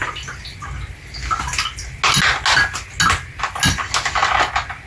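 Soft plastic squeeze pouch of a Sawyer Mini water filter squeezed by hand as it runs empty: irregular faint crinkling and crackling of the bag, with filtered water trickling into a glass.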